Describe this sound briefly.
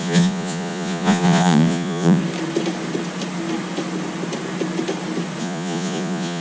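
Metal-on-metal clinks and knocks of hand work on a steel milling machine spindle assembly on a metal workbench.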